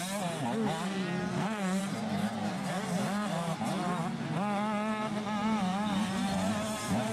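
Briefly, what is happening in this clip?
Several 85cc two-stroke motocross bikes racing together, their engines revving up and down as the riders shift and corner, with many engine notes overlapping.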